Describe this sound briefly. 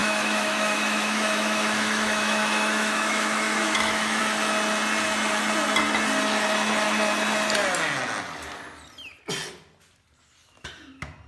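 Panasonic mixer grinder running steadily as it blends pancake batter in its jar.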